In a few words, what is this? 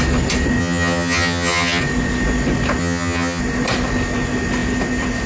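car panel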